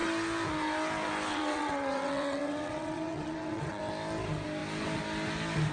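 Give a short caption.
Holden VL Calais Turbo's turbocharged 3.0-litre straight-six held at high, steady revs in a burnout, the rear tyres spinning on the road with a constant hiss of tyre noise.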